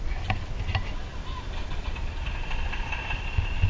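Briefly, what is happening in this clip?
Garden-railway model diesel locomotive running on its track: a few clicks early on.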